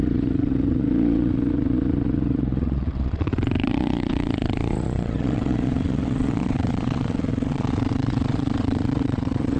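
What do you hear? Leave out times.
An engine running steadily and loudly.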